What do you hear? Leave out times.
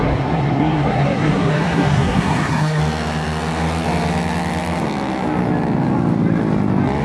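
Several racing quads' engines revving through the gears, their pitch repeatedly winding up and dropping back as the quads accelerate down the straights and slow for the turns, with more than one machine heard at once.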